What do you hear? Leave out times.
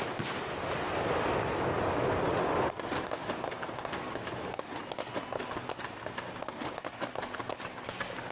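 Fireworks display.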